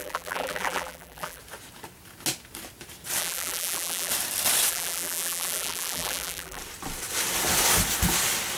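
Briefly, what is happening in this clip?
Plastic wrapping crinkling and rustling in irregular spells as it is handled.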